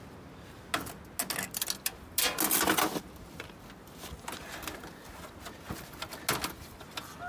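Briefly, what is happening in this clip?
Scattered clicks, knocks and rattles of a dryer's sheet-steel panels and plastic control parts being handled and taken apart by hand.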